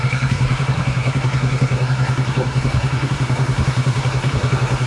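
Motorcycle engine idling steadily with an even, fast pulse.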